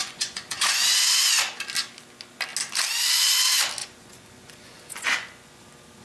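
Bosch power drill with an 8 mm socket backing out the valve cover bolts on a Honda GX31 engine: two runs of about a second each, the motor whine rising in pitch as it spins up, with small clicks of the bolts and socket between them.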